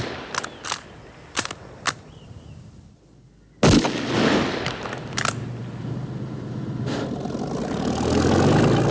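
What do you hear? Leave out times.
Birds chirping and a few sharp clicks.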